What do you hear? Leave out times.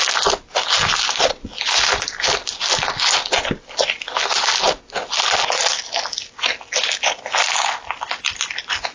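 Hands kneading, squeezing and stretching fluffy slime with foam beads worked in, giving sticky crackling and crunching squishes in irregular bursts.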